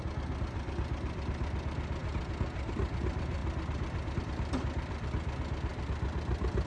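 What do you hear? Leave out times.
1953 John Deere AR's two-cylinder engine running steadily as the tractor is driven, its exhaust beat keeping an even rhythm.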